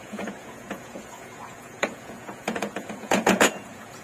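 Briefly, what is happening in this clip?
Wooden spatula knocking and scraping against a non-stick wok while squid rings and vegetables are stir-fried, over a low steady sizzle. The knocks come irregularly.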